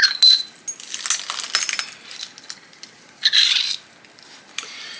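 Knapped stone clinking: a freshly struck long blade flake and its core knocking together, with a glassy ringing clink near the start, then scattered small clicks and a short scraping rustle about three and a half seconds in.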